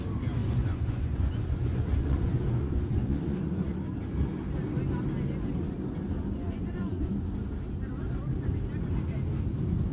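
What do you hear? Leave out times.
Steady low rumble of a San Francisco cable car running along its track, heard on board, with passengers talking over it.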